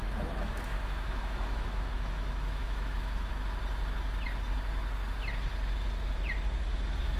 vancouver - e hastings - main street - traffic light signs
sounding traffic lights at busy street downtown in the early afternoon
soundmap international
social ambiences/ listen to the people - in & outdoor nearfield recordings